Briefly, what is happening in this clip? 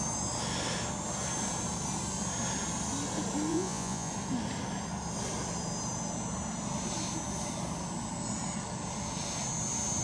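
Motors and propellers of two radio-controlled paramotor models flying overhead, a steady high whine that wavers slightly in pitch as they pass.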